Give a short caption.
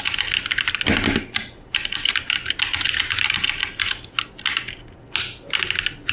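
Blitzwolf BW-KB1 mechanical keyboard with red switches, its stabilized modifier keys pressed over and over in bursts of fast clacks with short pauses between. The stabilizers sound clean, with no spring noise.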